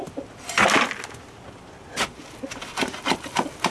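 A shovel scraping up chicken manure and litter from a coop floor and dropping it into a plastic bucket. There is one loud scrape about a second in and a sharp knock a second later, then a string of small knocks and clicks.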